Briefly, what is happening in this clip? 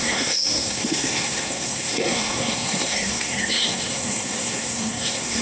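An African elephant feeding in a tree: scattered snaps and rustles of branches.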